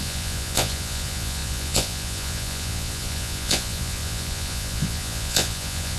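Pages of a thick 6x6 patterned paper pad turned one at a time, each turn giving a short, sharp click, four in all at gaps of one to two seconds, against near silence.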